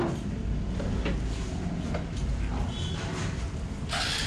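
Motorcycle engine idling with a steady low hum, with a few faint clicks and a short hiss near the end.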